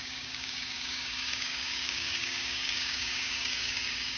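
N gauge model train of a JR West 223 series 'Mori no Kyoto' set running on the layout track: a steady hiss of its wheels on the rails and its motor, which swells as the train comes close and passes.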